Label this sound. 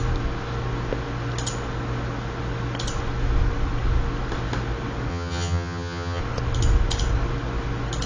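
computer mouse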